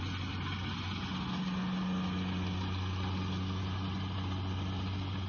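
Kubota DC-70 rice combine harvester running at a steady pace while harvesting, its diesel engine a constant low drone.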